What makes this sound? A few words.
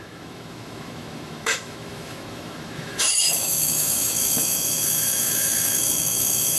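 electrical discharge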